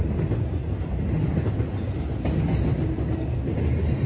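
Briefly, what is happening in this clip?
Intermodal freight train of double-stack container cars and trailer-carrying flatcars rolling past close by: a steady, loud rumble of steel wheels on rail with irregular clicks and clacks as the wheels pass over the rail joints.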